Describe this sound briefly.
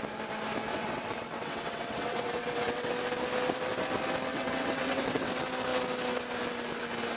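Sport motorcycle engine running at steady revs while cruising, with wind rush on the microphone.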